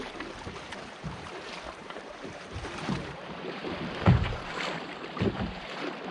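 Water lapping and slapping against the hull of a fishing kayak, with a few irregular thumps. The loudest thump comes about four seconds in, and another about a second later.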